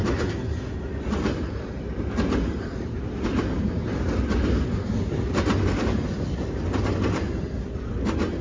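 Double-stack intermodal freight train's container well cars rolling past: a steady low rumble of steel wheels on rail with paired clacks about once a second.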